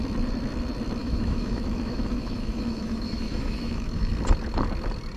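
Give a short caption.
Mountain bike rolling down a dirt trail.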